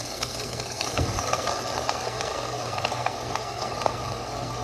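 Frozen chicken chow mein hitting hot oil in a stainless steel pot: a steady hiss of sizzling, full of small crackling pops, easing slightly over the seconds as the food settles in.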